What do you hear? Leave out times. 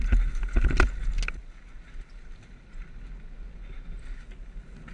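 Mountain bike descending a rough dirt trail, heard from a camera mounted on the rider: wind buffeting the microphone and tyres rolling over dirt.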